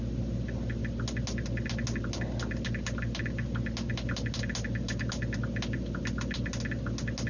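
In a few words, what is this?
typing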